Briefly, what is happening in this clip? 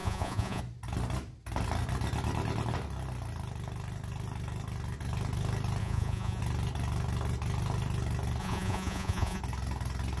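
1968 Datsun Roadster's four-cylinder engine running cold through a straight-pipe exhaust with no muffler.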